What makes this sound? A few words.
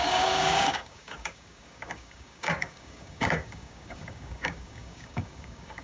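disc drive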